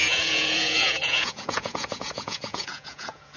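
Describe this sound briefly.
Horn being worked by hand and machine. It opens with a paper sack rustling.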